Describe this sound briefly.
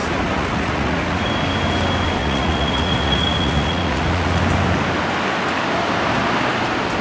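Steady city traffic noise.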